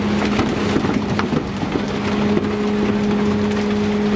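Tuna splashing and thrashing in a net being hauled aboard a fishing boat, dense crackling and splattering water, thickest in the first half, over the steady hum of the boat's machinery.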